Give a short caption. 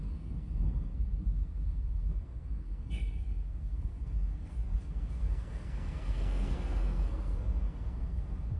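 Interior sound of a Maruti Suzuki A-Star small hatchback driving in town traffic: a steady low engine and road rumble that swells several times as other traffic passes.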